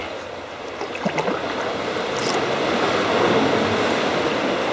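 Sea water washing and splashing around a moving sea kayak: a steady rushing that grows a little louder over the first few seconds.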